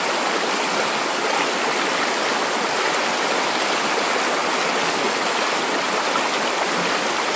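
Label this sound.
stream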